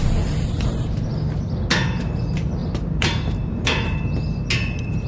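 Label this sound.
walking cane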